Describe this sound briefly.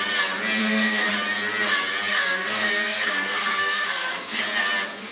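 Electric angle grinder with a wire brush scrubbing rust off a steel sheet: a steady high motor whine over the scratching of the wire on the metal, wavering as the tool is pushed across the plate.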